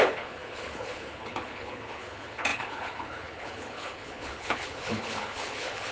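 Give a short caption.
Slotted ladle clinking against a kadai and a plate as fried pakodas are lifted from the oil and set down on tissue paper: a few sharp clatters.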